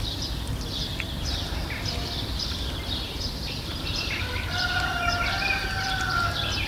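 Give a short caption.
Outdoor ambience: small birds chirping and twittering over a steady low background rumble.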